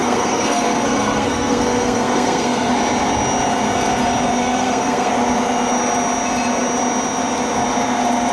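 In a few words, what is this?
oil press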